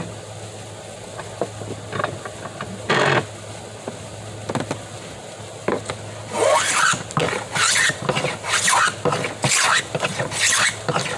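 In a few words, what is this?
hand plane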